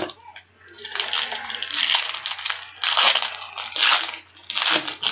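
Baseball card pack being handled: crinkly, rustling paper-and-foil noise in a series of bursts, with a short lull about half a second in.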